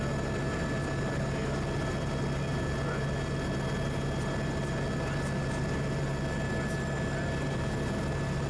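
Steady noise inside a helicopter cabin in flight: a deep constant hum from the engine and rotor with several steady higher whines over it.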